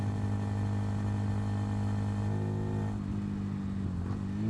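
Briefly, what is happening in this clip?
Benelli TNT 125's single-cylinder four-stroke engine running at a steady cruise.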